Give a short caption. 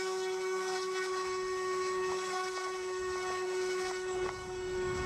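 Electric motor and propeller of a SkyWalker FPV plane running steadily in a climb, a loud whine held at one pitch.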